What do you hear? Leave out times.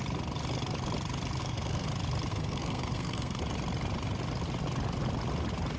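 Boat engine running steadily under way, a constant low drone.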